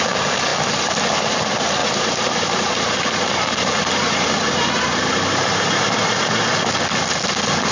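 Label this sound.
car engine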